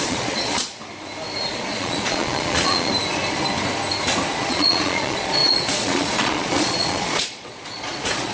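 Empty-bottle shrink-wrapping machine running: a steady mechanical hum, broken by about a dozen irregular sharp clacks and short hisses as the bottles are pushed into rows. The hum drops away briefly twice, about a half and seven seconds in.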